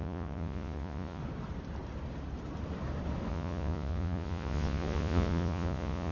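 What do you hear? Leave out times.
Ocean surf washing and breaking on a rocky shore, with wind buffeting the microphone as a steady low rumble.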